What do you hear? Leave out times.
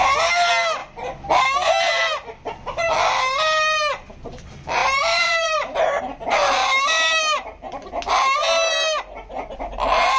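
A flock of caged native (nati) chickens squawking.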